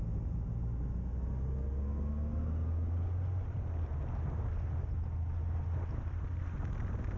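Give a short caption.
Yamaha FJR1300A motorcycle's inline-four engine running at road speed, with steady wind noise on the microphone. The engine pitch rises and falls a few times.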